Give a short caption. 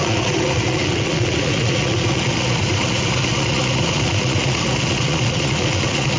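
Turbocharged engine idling steadily and loudly, running under Holley EFI control with no revving.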